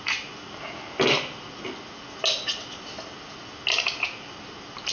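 About half a dozen light clicks and knocks of plastic and circuit board being handled, as an Arduino Uno board is pressed into a 3D-printed plastic holder. The loudest knock comes about a second in.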